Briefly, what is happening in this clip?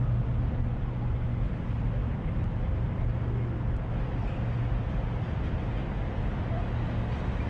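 Steady low hum of road traffic and motors.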